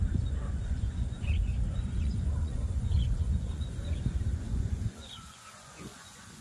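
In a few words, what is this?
bird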